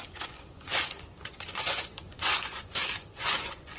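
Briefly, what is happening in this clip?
Parchment paper rustling and crinkling in a quick series of short bursts as the dough on it is lifted and lowered into a Dutch oven.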